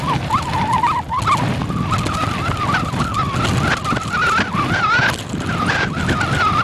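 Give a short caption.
Mountain bike riding down a rough trail: tyres rolling over rock and gravel with a steady rumble, clicks and knocks from the bike over bumps, and a wavering buzz that rises and falls in pitch.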